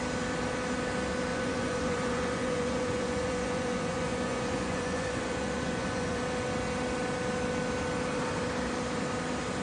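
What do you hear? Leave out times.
Horizontal hydraulic baler's power unit running with a steady mechanical hum and a constant tone.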